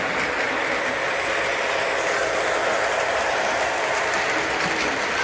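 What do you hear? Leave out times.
Model train running on the layout's track: a steady whir of the locomotive's motor and gears and its wheels rolling on the rails, with faint clicks.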